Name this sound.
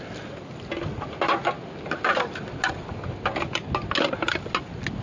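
cans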